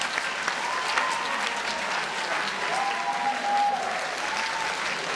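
Theatre audience applauding steadily, with a few faint voices calling out in the crowd.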